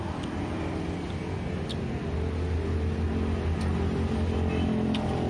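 Road traffic: a motor vehicle's engine running as it passes, its hum growing louder through the middle and easing near the end. A few light clicks of a metal spoon against the coconut shell.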